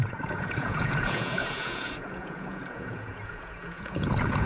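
Underwater sound of a scuba diver breathing through a regulator: a short hiss about a second in, and a louder gurgle of exhaled bubbles near the end.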